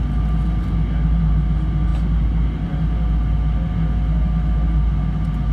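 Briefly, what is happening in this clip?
Cabin noise of a Boeing 777-300 taxiing after landing: a steady low rumble with a thin, even engine whine from the idling engines, heard inside the cabin.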